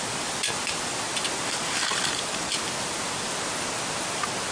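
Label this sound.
camping cookware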